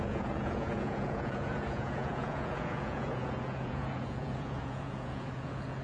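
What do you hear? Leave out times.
Race team support cars driving past one after another at low speed, over a continuous low engine drone.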